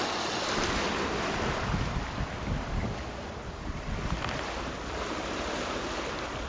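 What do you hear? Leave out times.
Sea washing against a rocky shore, with wind buffeting the microphone.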